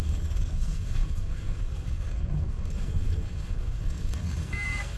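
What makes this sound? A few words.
car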